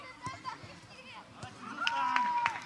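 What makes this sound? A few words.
children's voices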